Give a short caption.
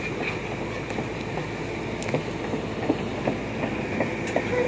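Hydraulic excavators' diesel engines running steadily as they dig, with scattered sharp metallic clanks and knocks from the working machines.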